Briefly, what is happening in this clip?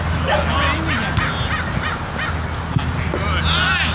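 Players' distant shouts and calls across a soccer field, in short scattered bursts, with a few sharp knocks and a steady low hum underneath.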